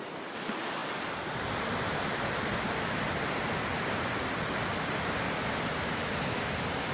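Fast-flowing waterfall rushing over rocks: a steady hiss of water that grows louder and fuller about one and a half seconds in.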